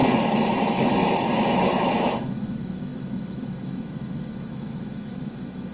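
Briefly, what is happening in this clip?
Film soundtrack playing.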